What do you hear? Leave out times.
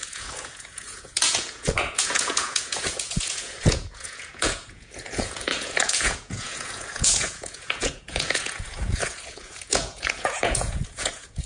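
Thick glossy slime squeezed and kneaded by hand, giving a steady irregular run of wet squishes and sharp clicking pops.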